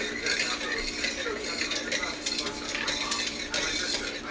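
A utensil stirring broth in a stainless steel pot, with irregular clinks and scrapes against the metal, over a steady low hum.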